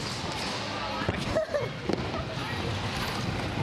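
Mini scooter's small wheels rolling over a plywood skatepark ramp, with several sharp knocks from the scooter hitting the wood; the loudest comes at the very end.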